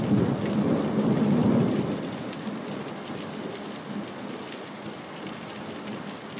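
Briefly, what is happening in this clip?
Steady rain falling.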